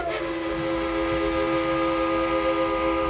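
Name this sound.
steam whistle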